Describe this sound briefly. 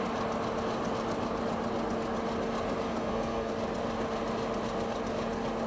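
Diesel locomotive engine running steadily at an unchanging pitch, a steady hum under a dense mechanical clatter.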